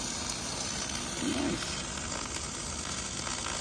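Wire-fed arc welding on a steel pipe by an automatic torch on a ring track: the arc runs with a steady, even hiss.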